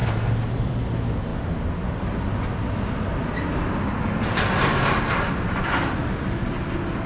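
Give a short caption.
A car's engine idling with a steady low rumble.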